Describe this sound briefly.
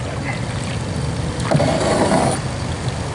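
Paddle strokes from a double-bladed paddle beside a canoe.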